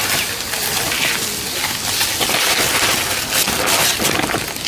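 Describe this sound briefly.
Farm animals calling, with scattered sharp knocks and rustling.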